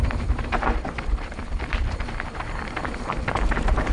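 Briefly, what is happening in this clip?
Mountain bike rolling down a dirt singletrack: tyres on packed dirt and small stones, with scattered clicks and rattles from the bike over a low wind rumble on the camera microphone.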